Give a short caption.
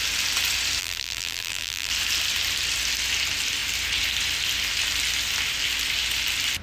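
Salmon fillets frying in sauce in a grill pan, over a steady low hum.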